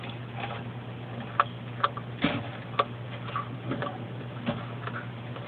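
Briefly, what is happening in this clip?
Bearded dragon chewing raw carrot.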